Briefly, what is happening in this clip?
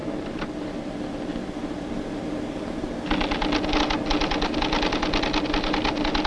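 An IBM 1440 console typewriter.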